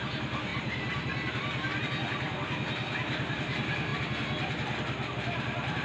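A small engine running steadily at idle, with an even, fast low throb.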